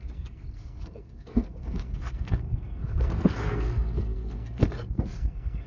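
Bricklaying at a red-brick wall: scattered light knocks and taps of brick and trowel, with a short scraping sound about halfway through, over a steady low rumble of wind on the microphone.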